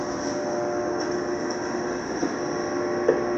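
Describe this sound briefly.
Steady electrical hum made of several constant tones over faint hiss.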